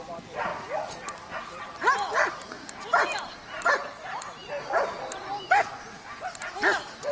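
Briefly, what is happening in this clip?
A dog barking in short, repeated barks during an agility run, while a handler calls out.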